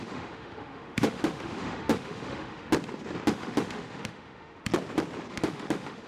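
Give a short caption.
Dun Pai 200-shot compound fireworks cake firing vertical report shells in rapid succession.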